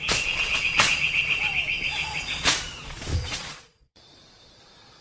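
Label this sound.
plant cutting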